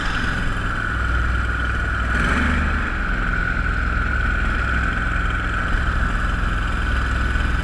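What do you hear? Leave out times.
A 31 hp Mud Buddy mud motor running steadily, pushing a jon-style duck boat up the river at speed. A few brief knocks come through over the motor.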